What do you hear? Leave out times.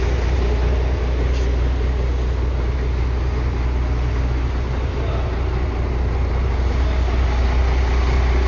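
MAN 19.422 tractor unit's straight-six diesel engine idling steadily, an even low rumble.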